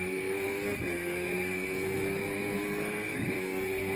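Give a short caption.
Spire GT3 sports racing car's engine heard from inside the cockpit at racing speed. It pulls up in pitch through the gears and drops sharply at each shift, several times, and falls away under braking for the corners before picking up again.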